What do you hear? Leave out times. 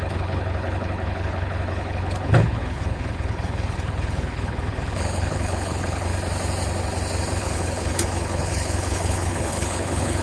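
A fishing boat's engine running steadily with a low, even drone.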